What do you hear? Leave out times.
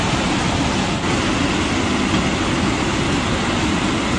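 Floodwater rushing through a street: a steady, even noise of fast, churning water.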